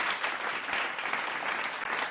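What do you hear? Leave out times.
Crowd applause, starting abruptly.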